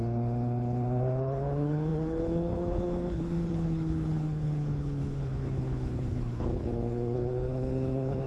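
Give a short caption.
Sport motorcycle's inline-four engine, a Kawasaki ZX-6R 636, riding in traffic. Its pitch rises under acceleration, holds while cruising, and falls through a long slowdown before rising again. A steady rush of wind noise runs underneath.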